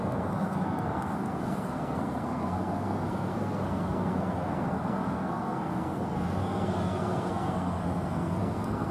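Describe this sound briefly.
Road traffic noise: vehicles passing on the road over a steady low engine hum.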